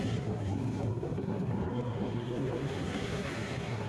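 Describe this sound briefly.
Motorcycle engine running steadily at cruising speed, heard from the rider's seat, with wind buffeting the microphone.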